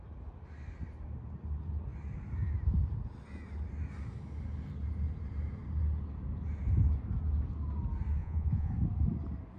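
Crows cawing again and again, several short calls, over a steady low rumble with a few dull thumps. Near the end a faint single tone slides slowly down in pitch.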